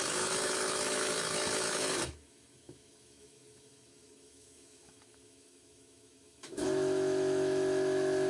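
Milwaukee cordless impact driver with a PH2 bit hammering a screw into hard wood, with a loud, rough rattle that stops about two seconds in. After a pause, it runs again from about six and a half seconds in with a steady whine.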